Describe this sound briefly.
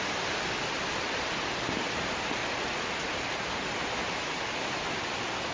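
Steady rain falling, an even hiss.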